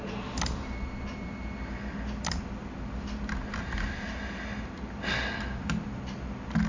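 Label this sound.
computer mouse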